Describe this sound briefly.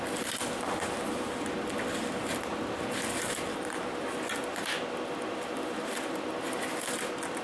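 Thin wires being handled and fed into black plastic spiral wrap: light rustling and scattered small clicks.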